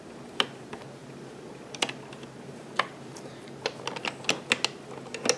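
Small sharp clicks of a metal crochet hook and plastic latch needles on an Addi Express knitting machine as a dropped stitch is latched up. A few spaced clicks come first, then a quicker irregular run from about four seconds in.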